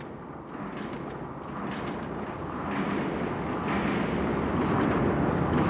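A deep, dense rumble that swells steadily louder.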